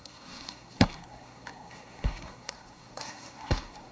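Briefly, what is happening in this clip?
Domed plastic drink cups being handled and set down on a countertop as cardboard sleeves are slipped onto them: about five sharp knocks.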